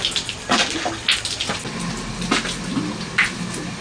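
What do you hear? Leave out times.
Straw hand broom sweeping a packed-earth floor. Scattered light knocks and clicks come first.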